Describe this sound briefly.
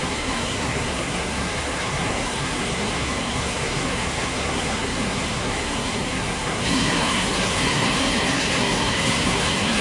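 Steady engine noise from an M142 HIMARS rocket-launcher truck driving slowly across an airfield apron, mixed with general airfield engine noise.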